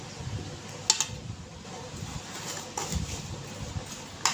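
Steady background hum with three short clicks, about one, three and four and a half seconds in.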